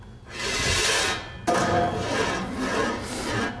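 A small rider rolling down a model roller-coaster loop track, a rolling and rubbing noise that starts about half a second in. A sharp knock comes near the middle, then the rolling goes on.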